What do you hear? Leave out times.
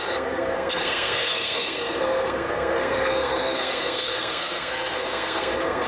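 Roughing gouge cutting a spinning tulipwood spindle blank on a small hobby lathe: a continuous hiss of shavings being torn off, over a steady motor hum. The cut breaks off briefly five or so times as the tool lifts, because the blank is still out of round and the gouge bounces on its corners.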